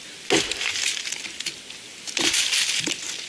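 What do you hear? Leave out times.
Hatchet chopping a dry dead branch.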